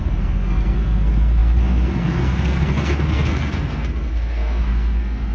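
Mitsubishi L300 pickup driving, its engine running with a steady low rumble under road and traffic noise heard from inside the cab. A louder rush of noise swells about two and a half to three and a half seconds in, then dies away.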